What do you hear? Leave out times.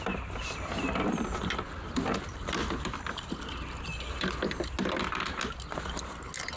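Close handling noise of a fishing kayak and tackle: scattered clicks, knocks and rattles of rod, reel and lure against the plastic hull while a smallmouth bass is unhooked from a topwater lure in the angler's lap.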